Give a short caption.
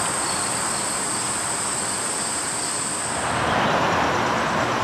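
Insects trilling.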